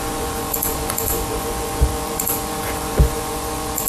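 Computer mouse clicking four times, each click a quick pair of sharp ticks from press and release, with a couple of soft low thumps, over a steady faint electrical hum.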